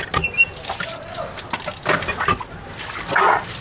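Washed dishes and bowls clinking and knocking against each other while being rinsed under a tap, with a burst of splashing water about three and a half seconds in.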